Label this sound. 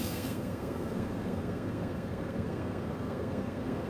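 siren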